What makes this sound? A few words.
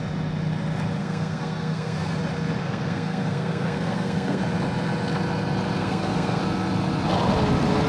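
snowmobile engine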